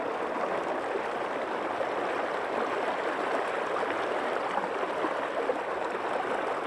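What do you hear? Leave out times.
Shallow river rushing steadily over a gravel riffle around a wading angler.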